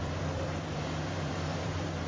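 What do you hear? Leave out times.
Caterpillar 6015B hydraulic mining excavator's diesel engine running under working load: a loud, low, steady drone with no distinct knocks or breaks.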